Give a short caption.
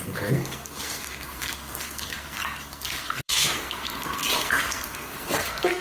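Bathwater sloshing and splashing in a tub as hands rub down a wet dachshund, with scattered small splashes and drips.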